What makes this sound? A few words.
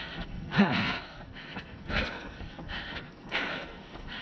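breathing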